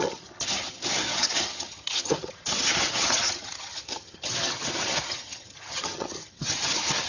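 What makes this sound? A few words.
packing material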